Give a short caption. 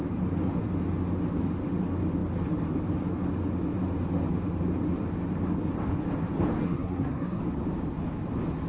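Electric commuter train running along the track: a steady rumble of wheels on rail with a low hum.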